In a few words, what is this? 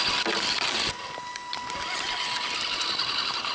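RC car motor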